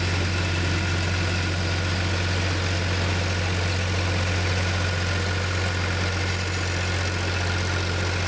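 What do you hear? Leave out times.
Self-propelled peanut harvester at work: its engine runs at a steady speed with a constant low hum, over the steady noise of the machinery.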